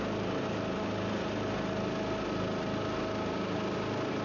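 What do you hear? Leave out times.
Petrol-engine inflator fan running at a steady high drone, blowing cold air into a hot-air balloon envelope during cold inflation.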